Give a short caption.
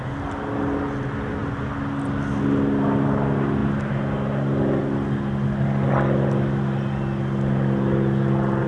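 High-wing single-engine propeller light aircraft flying overhead.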